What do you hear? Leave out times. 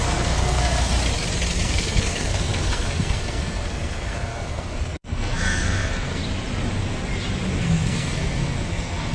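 Outdoor city street ambience, a steady hum of traffic noise.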